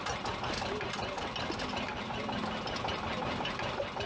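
Single-cylinder hit-and-miss stationary engine running, with a steady clatter of short, irregular clicks.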